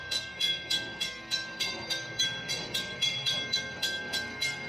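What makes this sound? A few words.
crossing bell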